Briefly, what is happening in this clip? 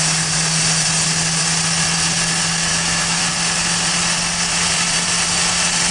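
Turbocharged Toyota Avanza Veloz 1.5's four-cylinder engine pulling at highway speed, heard from inside the cabin: a steady engine note under a loud high hiss of turbo spooling, with the treble boosted.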